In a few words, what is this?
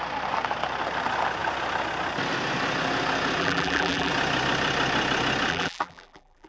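parts handling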